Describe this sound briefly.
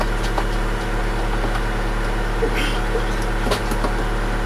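A steady low hum, with scattered small clicks and knocks from hand tools and fittings on the plumbing under a kitchen sink.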